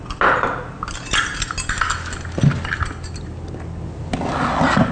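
Metal measuring cup clinking and knocking against a stainless steel mixing bowl while flour is measured in: a series of sharp clinks, the loudest about half a second in and another near the end.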